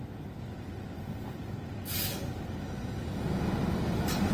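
Diesel engine of a 2014 International ProStar+ semi tractor running as it moves slowly, getting louder toward the end. A short hiss of air from the air brakes about two seconds in, and another brief one near the end.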